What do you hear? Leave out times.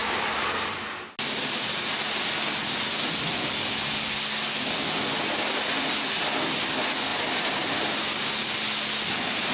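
Pressure-washer jet spraying mud off a pickup truck's tyres, wheel arches and body: a steady hiss of high-pressure water with a low hum underneath.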